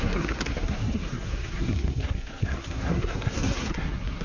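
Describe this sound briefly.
Mountain bike ridden down a dirt trail: a steady rumble of tyres on dirt, with frequent clicks and rattles from the bike over bumps and wind buffeting the microphone.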